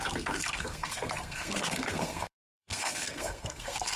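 Water splashing and trickling, with brief faint voices; the sound cuts out for a moment about two and a half seconds in.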